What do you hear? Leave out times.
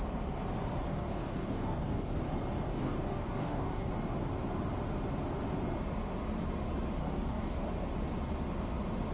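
Steady cabin noise of a Boeing 777-300ER airliner in cruise: an even, deep rush of engine and airflow noise.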